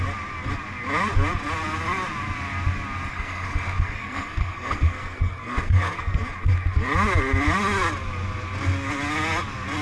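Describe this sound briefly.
Dirt bike engine running hard at racing speed, its pitch rising and falling as the rider works the throttle and gears, with frequent sharp knocks and a rough low rumble over uneven ground.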